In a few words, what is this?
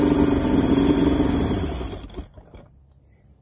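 outboard engine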